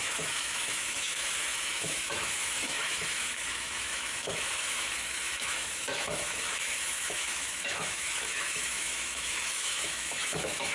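Pad see ew (wide rice noodles, pork, egg and Chinese kale) sizzling in a nonstick wok, stirred and tossed with a spatula. The spatula scrapes and knocks against the pan irregularly over a steady frying hiss.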